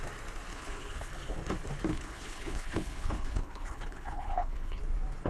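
Wooden spatula scraping and knocking ground masala paste out of a steel mixer jar into a frying pan, heard as scattered light taps and scrapes over faint background noise.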